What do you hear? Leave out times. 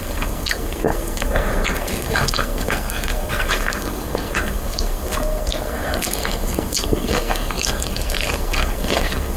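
Close-miked chewing of rice and fried tilapia eaten by hand: irregular wet clicks and mouth sounds with occasional crunches, going on throughout.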